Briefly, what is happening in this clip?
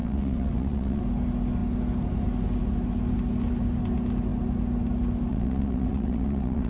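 Scania N230UD OmniCity double-decker bus under way, heard from inside the lower deck: its five-cylinder diesel engine and drivetrain run at a steady pace with a constant hum over low road rumble.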